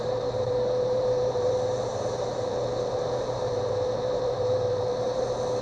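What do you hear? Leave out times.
Shortwave time-signal station WWV on 15 MHz, picked up by an RTL-SDR receiver and played through a speaker: a steady 500 Hz tone over a weak signal's hiss and static.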